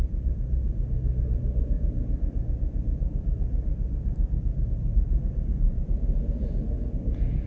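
2018 Chevrolet Cruze's 1.4-litre turbocharged four-cylinder idling with a low, uneven rumble, heard from inside the cabin. The engine is misfiring, with a cylinder 1 injector control circuit fault logged.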